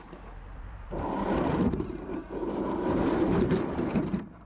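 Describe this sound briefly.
Axial SCX10 II 1/10-scale RC crawler's electric motor and gearbox running in spells as it drives.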